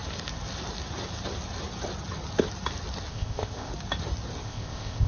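Raw rice sizzling as it toasts in hot oil in an enamel pot, a wooden spoon stirring and scraping through the grains with scattered small clicks. A brief low rumble comes near the end.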